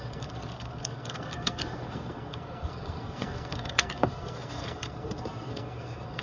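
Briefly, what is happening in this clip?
Plastic clicks and light knocks from a 1998 Ford Expedition door switch panel being pried up out of the door trim and handled on its wiring.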